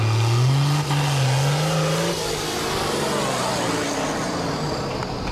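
John Deere farm tractor's diesel engine at full throttle under pulling load, rising in pitch over the first two seconds, then sweeping past close by.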